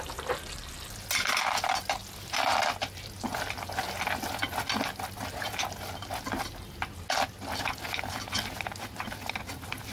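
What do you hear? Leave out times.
A spatula stirring and scraping fried shakarpara pieces through hot sugar syrup in a granite-coated pot, with scattered clicks and a light sizzle.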